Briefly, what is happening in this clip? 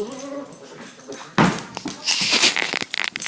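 A small miniature pinscher cross dog whining and growling in a run of drawn-out, wavering vocal sounds.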